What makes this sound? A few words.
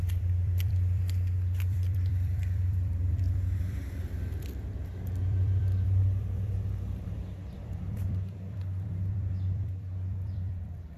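car engine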